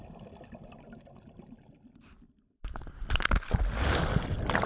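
Muffled underwater rumble that fades out, then, after a short gap about two and a half seconds in, loud splashing and sloshing of water right at the camera at the surface.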